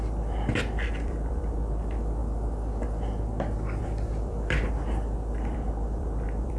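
Sharp clicks and knocks from hands handling plastic and glass mixing bowls while dredging quail in flour: a loud click about half a second in, another about four and a half seconds in, and a few fainter ticks between. A low steady hum runs underneath.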